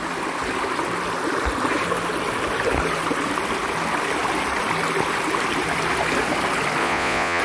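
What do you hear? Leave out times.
Rushing creek running full after overnight rain.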